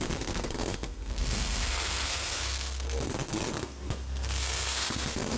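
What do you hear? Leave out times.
Fireworks going off: a dense, continuous crackle from glittering crackle-star shells.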